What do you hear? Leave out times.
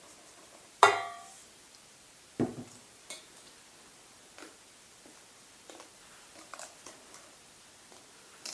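Wire whisk clicking and scraping against a stainless steel bowl as dry flour and cocoa are worked into chocolate brownie batter.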